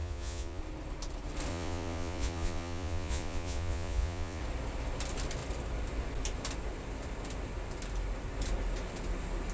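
Drag race car's engine running at a steady lumpy idle, heard loud from inside the cockpit, with sharp clicks and crackles throughout.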